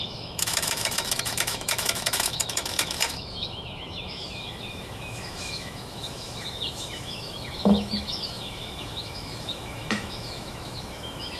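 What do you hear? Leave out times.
Birds chirping continuously in the background over a low steady hum.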